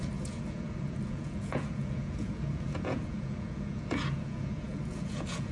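A table knife cutting up tender cooked chicken on a plate, the blade clicking against the plate a few times, loudest a little under two seconds in, over a steady low hum.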